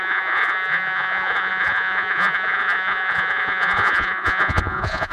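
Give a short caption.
Onboard sound of an RC jet boat: its motor and jet drive whine up and down in pitch with the throttle over a steady rush of water, with scattered sharp knocks as the hull touches rocks in the shallows.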